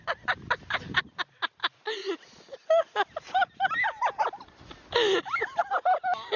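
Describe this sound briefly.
Young women laughing hard.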